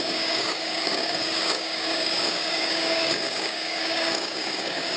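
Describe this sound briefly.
KitchenWorks electric hand mixer running steadily, its twin beaters whisking a thin cream-and-milk mixture in a glass bowl.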